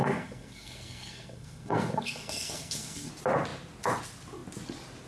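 Metal masonry hand tools being set down on a wooden workbench: four knocks and clinks, the loudest about one and a half seconds in.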